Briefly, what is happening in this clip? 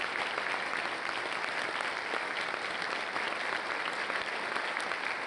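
Audience applauding: a long round of clapping from many hands that starts suddenly and holds steady.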